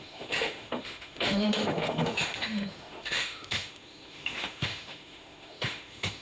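Scattered sharp clicks and knocks, about one a second, from handling around a truck whose diesel engine is not running. Two short, low vocal sounds come about one and a half and two and a half seconds in.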